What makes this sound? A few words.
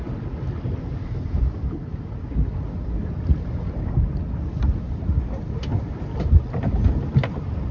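wind and water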